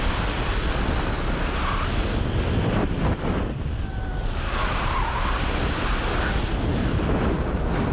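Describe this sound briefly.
Heavy wind rushing and buffeting over a body-mounted camera's microphone as the wearer falls at speed on a cable-controlled tower jump.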